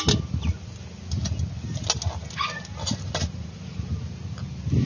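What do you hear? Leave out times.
Raw eggs being cracked with a knife and their shells pulled apart over an aluminium pot.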